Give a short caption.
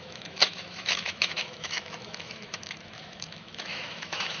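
Crinkly rustling and irregular clicks of hearing aid battery blister cards and their packaging being handled and shuffled in the hands.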